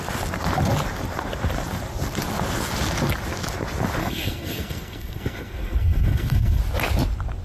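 Footsteps walking over a stone flagstone path, with wind rumbling on the microphone. Near the end, one sharp crack of a driver striking a golf ball off the tee.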